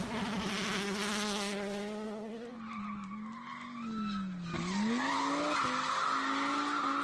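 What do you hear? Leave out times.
Rally car engines at full throttle, one clip after another.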